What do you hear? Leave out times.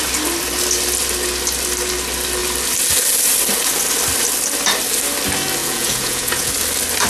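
Cornflake-coated fish fillets deep-frying in hot cooking oil in a stainless steel pot, a steady sizzle.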